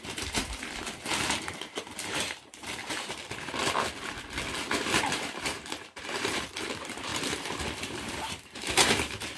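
Wrapping paper rustling and crinkling in irregular bursts as small presents are handled and unwrapped, with a louder crackle of paper near the end.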